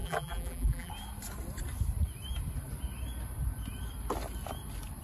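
A few sharp clicks and taps of hands handling the plastic wiring compartment and cable of an EV charging station: one near the start, one about half a second in and a pair about four seconds in.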